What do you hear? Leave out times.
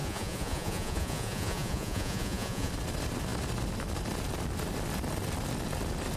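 1973 Triumph Tiger's parallel-twin engine running at a steady cruise while riding, mixed with steady wind and road noise.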